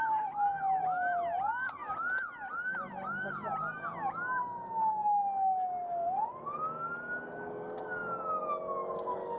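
Two emergency-vehicle sirens: one slow wail that falls and rises over several seconds, and a fast yelp repeating about three times a second that stops about halfway through.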